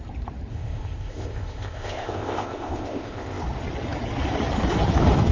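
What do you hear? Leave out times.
Small sea waves washing against the riprap rocks of a seawall.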